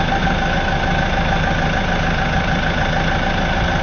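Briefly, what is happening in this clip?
Forklift engine running steadily, with a steady high whine over it.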